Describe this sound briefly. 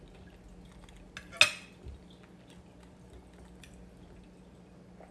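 Tableware at a meal.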